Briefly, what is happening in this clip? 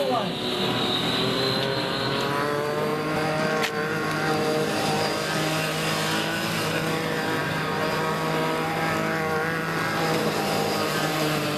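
A Formula Student race car's engine driven around a skidpad course.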